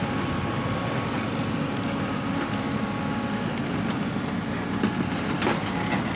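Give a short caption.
Hidromek backhoe loader's diesel engine running steadily while its rear bucket digs into broken asphalt.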